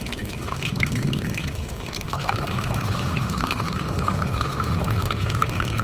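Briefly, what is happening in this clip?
A shallow creek trickling and splashing over a small drop between rocks.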